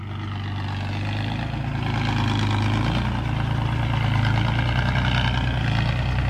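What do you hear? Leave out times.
Heavy diesel engine of earthmoving machinery running, its pitch rising and falling as it works.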